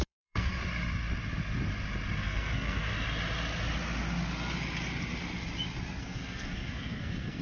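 Farm tractor's diesel engine running steadily as it pulls a trailer loaded with chopped maize across a field, slowly getting fainter as it moves away.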